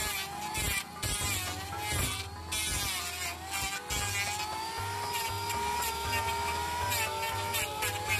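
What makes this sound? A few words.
electric planer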